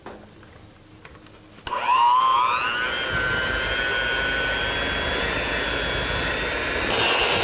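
Electric hand mixer switched on about one and a half seconds in, its motor whine rising as the beaters spin up and then running steadily, as it beats cream cheese, eggs and powdered sugar in a plastic bowl. It gets louder near the end.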